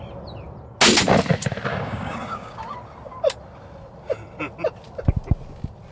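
A single shotgun blast about a second in, with a short echoing tail: the shot at a longbeard turkey tom. Scattered light knocks and two dull thumps follow near the end.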